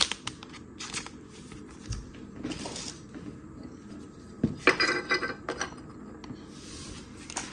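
Hands handling trading cards and their plastic sleeves and packaging: scattered light crinkles and small clicks, with a brief louder rustle about four and a half seconds in.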